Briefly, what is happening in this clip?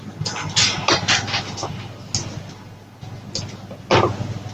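Scattered computer mouse and keyboard clicks, about ten in irregular succession.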